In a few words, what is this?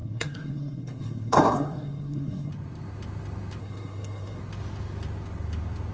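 wok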